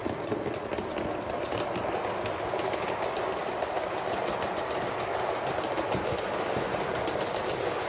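HO scale model train running on its track: a steady rumble with rapid, irregular clicking of the wheels over the rail joints.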